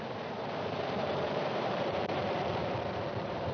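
Falcon 9 first stage's nine Merlin engines during ascent, heard from the ground as a steady, crackling rumble that grows slightly louder about half a second in.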